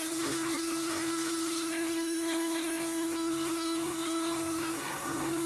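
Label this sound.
CNC milling machine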